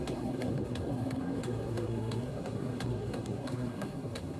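Car turn-signal indicator clicking steadily, about three clicks a second, over the low hum of the car running.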